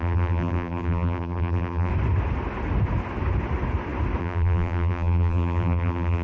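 Uneven low rumbling background noise with a light hiss and a faint steady hum picked up by the lecturer's microphone, with no speech.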